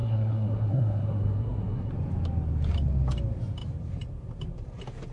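MG6 1.8 turbo petrol engine heard inside the cabin, its low hum easing and falling in pitch as the car slows off the throttle, with a faint falling whine. From about two seconds in, the turn indicator ticks steadily, about two and a half times a second.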